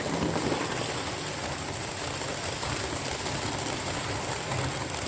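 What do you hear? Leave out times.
Model railway train running past: a small electric model locomotive hauling a rake of coaches, its motor whirring and its wheels rattling over the track.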